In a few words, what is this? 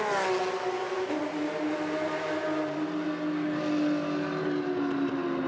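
race car engine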